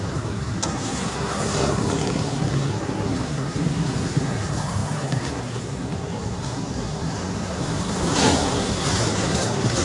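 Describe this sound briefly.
Road traffic on a city street: motor vehicles running past.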